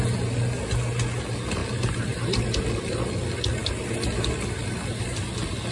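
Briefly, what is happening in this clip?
Garden-railway model diesel locomotive running along the track, its electric drive motors and gears humming steadily with the wheels rolling on the rails, picked up close from a phone riding on the locomotive's roof.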